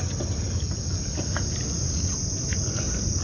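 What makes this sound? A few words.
insects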